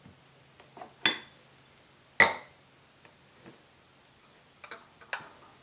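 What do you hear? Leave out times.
A drinking glass and a ceramic saucer knocking and clinking on a countertop as the saucer is laid over the glass and the two are flipped over.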